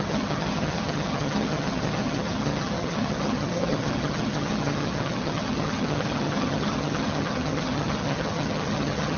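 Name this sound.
diesel engine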